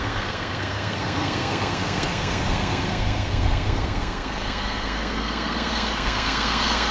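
Steady rumble and hiss of road traffic, with no single event standing out.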